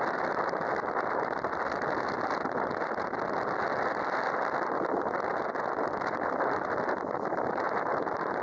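Steady wind noise from the strong wind ahead of an approaching typhoon blowing across the microphone, beside choppy river water.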